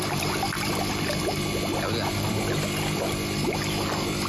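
A steady low motor hum, with light splashing and trickling water over it.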